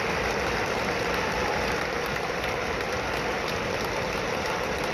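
Steady din of a packed stadium crowd, a dense unbroken roar with no clear tune or voices standing out.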